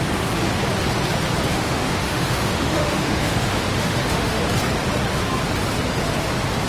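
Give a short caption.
Steady wash of surf breaking on a sandy beach.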